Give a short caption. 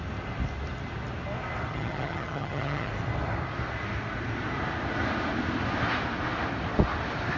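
Jet engine noise from a distant Southwest Airlines Boeing 737 taking off, at takeoff thrust.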